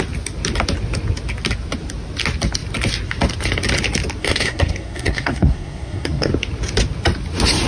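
Sheets of a paper sticker book being flipped through one after another: faint paper flicks and rustles in a quick, irregular series of soft clicks.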